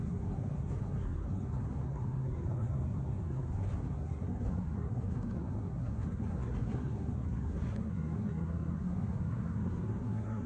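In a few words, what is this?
car engine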